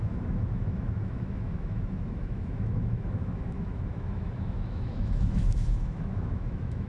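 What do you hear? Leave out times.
Steady low road and engine rumble of a car driving at highway speed, heard from inside the cabin.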